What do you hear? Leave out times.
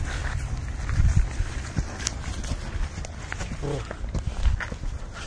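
A heavy draft mare walking across grass: faint, scattered footfalls and a few short animal sounds over a steady low rumble of wind on the microphone.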